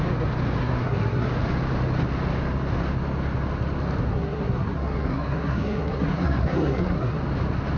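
Motorcycle engine running at a steady speed on the move, with wind and road noise.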